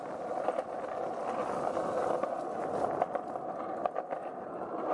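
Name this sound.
wheels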